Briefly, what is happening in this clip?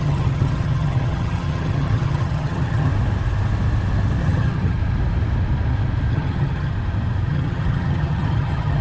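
Honda 400X motorcycle's parallel-twin engine running steadily while riding at an even speed, a constant low drone mixed with road and wind noise, with no revving or shifting.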